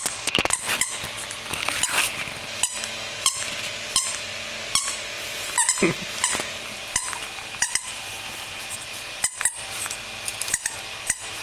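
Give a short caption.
A squeaky soft toy being bitten by a Pembroke Welsh corgi, giving short, sharp squeaks again and again at an uneven pace, sometimes in quick pairs.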